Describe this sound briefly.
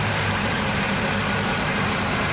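V200 diesel-hydraulic locomotive's Maybach diesel engines running while the locomotive stands still, a steady low engine sound.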